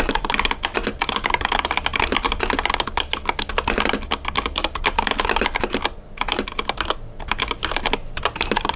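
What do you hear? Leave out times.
Fast, continuous typing on a Gamakay TK68 mechanical keyboard with Gateron Red linear switches, XDA-profile PBT keycaps and unlubed stock plate-mount stabilizers. The key clacks come densely, with a few short pauses.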